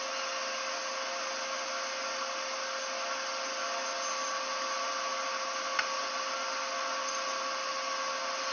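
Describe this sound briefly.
A small motor running steadily, an even hiss with a constant whine, broken by three short sharp clicks.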